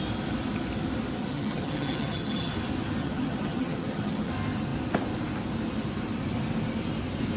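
Potato slices deep-frying in a large kadhai of hot oil: a steady, vigorous bubbling roar. A single sharp clink comes about four and a half seconds in.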